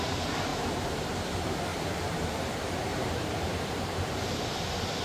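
Steady rush of flowing water in an open aquarium pool, even and unbroken.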